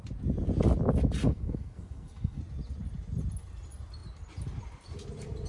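A few light knocks and clicks about half a second in as a small camper trailer's doors and latches are handled, over a low rumble of wind on the microphone.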